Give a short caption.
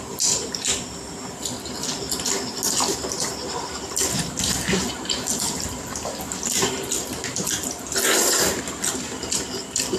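Wet, squishy eating sounds: fingers squeezing and mixing rice with sambar on a banana leaf, and chewing and lip-smacking, made of many short wet clicks, with a louder burst late on.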